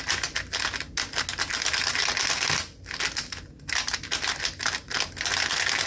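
Brand-new Guoguan Yuexiao Pro 3x3 speedcube turned fast by hand on its first turns out of the box: rapid runs of plastic clicking and clacking as the layers snap round, broken by several brief pauses.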